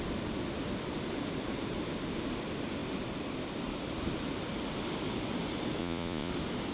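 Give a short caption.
Atlantic surf breaking and washing up a sandy beach in a steady rush, with wind on the microphone.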